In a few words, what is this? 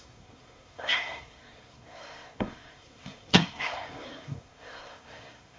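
heavy breathing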